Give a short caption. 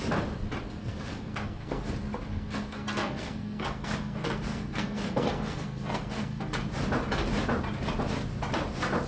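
Hand tin snips cutting through ribbed metal siding, a long irregular run of sharp crunching clicks as the blades bite through the sheet.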